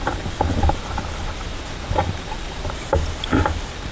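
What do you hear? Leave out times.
Underwater sound picked up by a camera mounted on a speargun during a dive.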